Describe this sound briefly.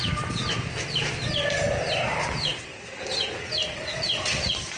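Backyard poultry calling.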